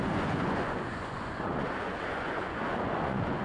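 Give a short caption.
Wind rushing over the microphone of a camera mounted on a flying RC model airplane's wing, swelling and dipping.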